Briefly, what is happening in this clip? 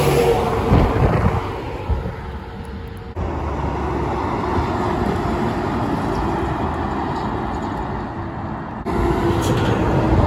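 Heavy trucks driving past on a road, their diesel engines running and tyres on the tarmac, in a string of short takes that change abruptly several times.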